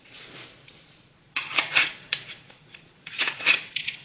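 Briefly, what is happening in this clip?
Handling noise of hard plastic things being moved and set down.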